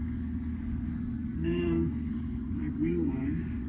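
Steady low mechanical hum of plant-room machinery. A short held voice sound comes about two seconds in, with brief voice fragments a little after three seconds.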